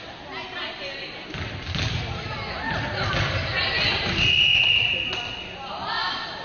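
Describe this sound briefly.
Volleyball play in a school gym.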